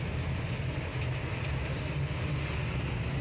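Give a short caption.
Jeepney engine running, heard from inside the open-sided passenger cab as it drives through town.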